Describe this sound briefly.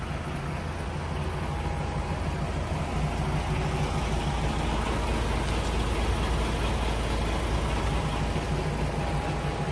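DAF XF480's PACCAR MX-13 six-cylinder diesel idling steadily.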